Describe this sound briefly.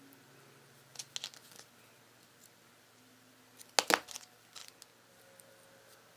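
Needle-nose pliers and a small metal battery terminal clicking as the terminal's flange is folded over a wire.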